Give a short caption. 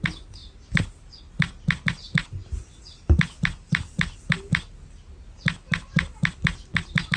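Typing on a smartphone touchscreen close to the phone's own microphone.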